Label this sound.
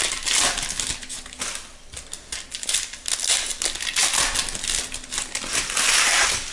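card pack wrapper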